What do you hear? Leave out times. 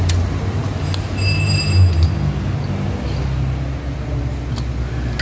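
Steady low mechanical hum of workshop machinery.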